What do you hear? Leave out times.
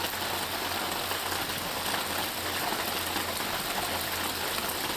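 Rain falling steadily: an even hiss with faint ticks of individual drops.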